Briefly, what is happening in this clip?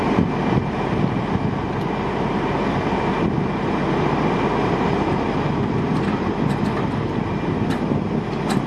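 A 70-ton rotator wrecker's diesel engine runs steadily, driving the boom hydraulics while the forklift hangs from the boom.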